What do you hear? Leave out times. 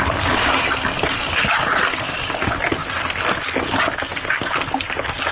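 Polygon full-suspension mountain bike rolling over a leaf-covered dirt trail: knobby Maxxis Minion DHF tyres crackle and rustle through dry fallen leaves, with the frame and drivetrain rattling over bumps in many small knocks.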